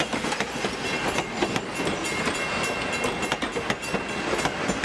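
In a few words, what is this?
train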